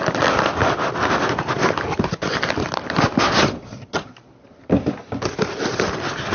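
Brown kraft paper packing wrap crinkling and rustling as it is pulled out of a cardboard box and handled, going quiet for about a second roughly two-thirds of the way through before the rustling resumes.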